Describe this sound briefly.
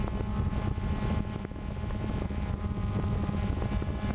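DJI Phantom quadcopter's electric motors and propellers, heard through the GoPro mounted on it.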